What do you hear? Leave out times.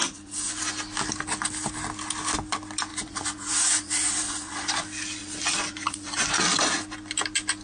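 Craft knife blade cutting and scraping through a thin wooden float stem on a plywood board, in irregular scrapes with sharp clicks, a few louder strokes among them. A steady low hum runs underneath.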